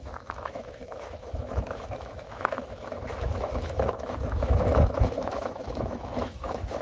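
Plastic toy dump truck's wheels crunching over pebbly sand as it is pulled along by a string: a faint, uneven patter of small crackles.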